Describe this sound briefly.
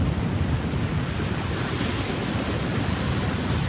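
Distant ocean surf: a steady low rumble of breaking waves.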